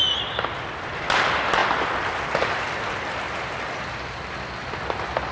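A short falling whistle at the start, then firecrackers going off irregularly: a few louder bangs among smaller cracks, over steady background noise.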